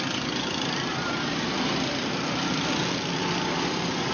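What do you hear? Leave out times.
Several small go-kart engines running together as karts circle the track, a steady engine drone, with faint voices underneath.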